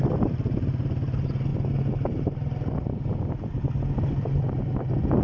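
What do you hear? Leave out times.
Motorcycle engine running steadily while riding, heard from the rider's seat, with scattered knocks and rattles over the rough dirt lane.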